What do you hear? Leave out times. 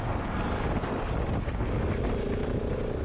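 Husqvarna 701 enduro motorcycle's single-cylinder engine running under way on a gravel track, mixed with wind buffeting the microphone.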